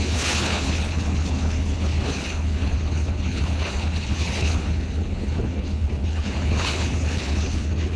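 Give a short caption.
Steady low drone of a boat's engine, with wind buffeting the microphone and water rushing past.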